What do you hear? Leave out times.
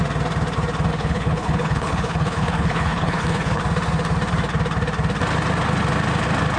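A motor running steadily at idle with a fast, even pulse.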